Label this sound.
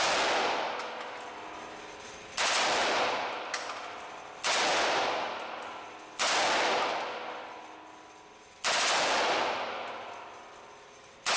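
rifle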